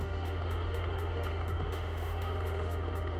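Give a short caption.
Exhaust of a 2015 Maserati Ghibli SQ4's stock twin-turbo V6, heard from the tailpipes, running with a steady low drone at low speed in Sport Mode.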